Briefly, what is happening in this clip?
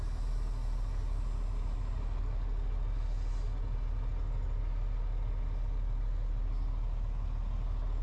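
Freightliner semi's Cummins ISM diesel engine running steadily, heard from inside the cab.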